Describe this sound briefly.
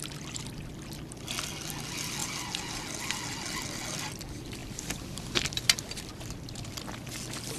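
Spinning reel being cranked to bring a hooked fish in to a rocky shore.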